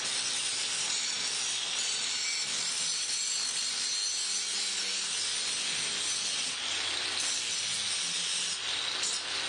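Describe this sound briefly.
Handheld angle grinder running against steel bicycle frame tubing: a continuous harsh grinding with a high whine, its grit shifting a few times as the disc is worked along the metal.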